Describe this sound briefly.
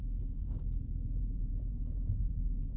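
Bass boat's outboard motor running with a steady low rumble, with a few faint ticks and short chirps above it.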